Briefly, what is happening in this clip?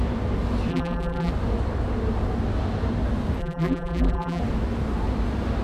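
A steady low mechanical rumble with a faint hum running under it, like engines or machinery.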